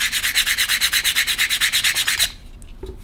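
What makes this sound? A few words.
sandpaper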